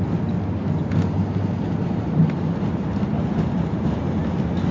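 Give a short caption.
Airbus A380 cabin noise beside the wing: a steady low rumble and hum from the four-engine airliner's engines and its rolling on the ground.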